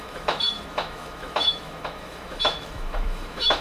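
Exilis radio-frequency skin-tightening handpiece in use, giving short high beeps about once a second with faint ticks between them.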